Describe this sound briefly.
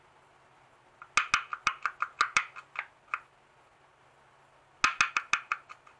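Kitchen knife mincing garlic on a wooden cutting board.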